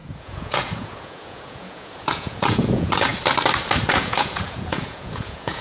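Paintball markers firing: a single pop about a second in, then a rapid string of pops through the second half.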